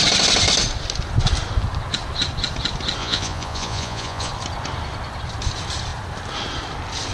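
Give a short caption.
Airsoft gunfire.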